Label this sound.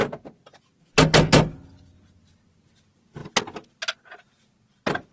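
hacksaw and hammer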